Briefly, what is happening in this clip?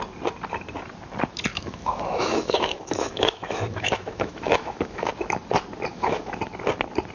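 Close-miked chewing of pressed boiled pork with seasoned dried radish strips.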